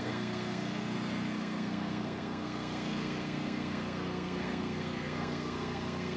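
A small engine running steadily, its pitch shifting slightly a couple of times.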